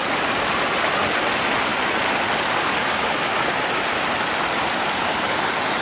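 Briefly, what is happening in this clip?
Fast mountain water rushing over rocks, a steady even rush that cuts in and cuts off abruptly.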